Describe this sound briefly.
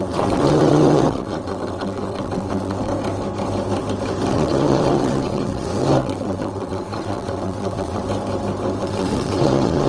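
Bench drill press running with a thin bit, boring a series of small holes through a round board.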